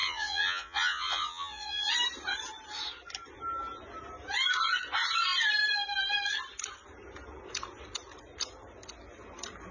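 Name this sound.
dog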